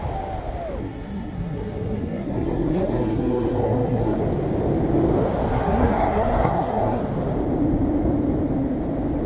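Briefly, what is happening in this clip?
Wind rushing and buffeting over the camera microphone in the airflow of a paraglider in flight. Wavering tones rise and fall through it now and then.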